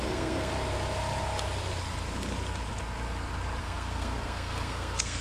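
A vehicle driving through heavy rain on a waterlogged road: a steady low rumble with the hiss of rain and tyres throwing up spray from the standing water.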